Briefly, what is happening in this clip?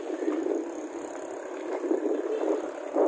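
Riding noise of a mountain bike on a concrete lane, picked up by a smartphone strapped to the rider's chest.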